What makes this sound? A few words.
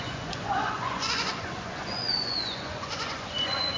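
animal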